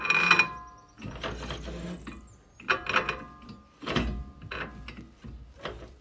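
Front brake disc of a VW Gol G6 being turned over, scraping and squealing against the caliper in a series of strokes, the first the loudest. Something in the caliper seems to be catching on the disc.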